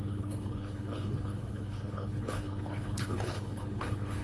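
Someone eating: quiet chewing, with a few faint clicks of a metal fork and spoon against the food, over a steady low room hum.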